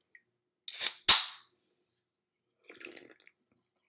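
An aluminium drink can being cracked open about a second in: a brief hiss, then a sharp crack with a short burst of fizz. Softer sipping sounds follow as it is drunk, around three seconds in.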